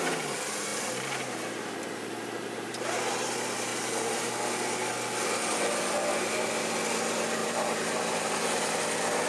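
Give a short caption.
Electric winch on a Jeep Cherokee's front bumper reeling in under heavy load, its motor whining and wavering up and down in pitch as it drags the stuck vehicle through deep mud.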